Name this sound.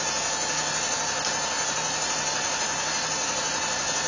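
water tap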